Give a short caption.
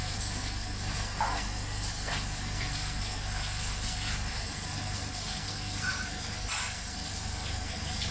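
Steady low mechanical rumble of kitchen equipment with scattered light clicks and knocks of kitchen work.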